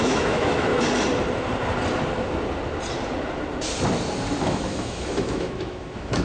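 Tobu 9000-series armature-chopper electric train coming in and slowing to a stop, its running noise and faint steady tone fading. About three seconds in there is a sudden hiss of compressed air, followed by several knocks and clunks.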